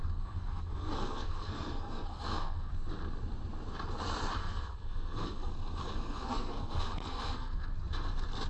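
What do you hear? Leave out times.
Wind rushing over an action camera's microphone and a snowboard's edges scraping across packed snow.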